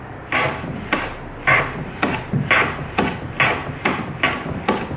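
Hand plane run on its side along a mitre shooting board, taking really thin shavings off the mitred end of a piece of wood. Quick repeated strokes, about two a second, each starting sharply and trailing off.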